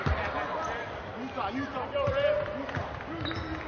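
A basketball bouncing on a hardwood court a few times, with scattered voices echoing in the arena.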